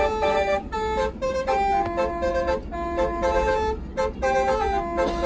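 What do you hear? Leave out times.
Tour bus's basuri telolet air horns playing a tune of held, stepped notes, over the low rumble of the bus engine.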